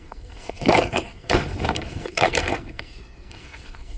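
Plastic toy vehicles handled and rattled against a cardboard box full of toys: three crackling, rustling bursts, about a second apart.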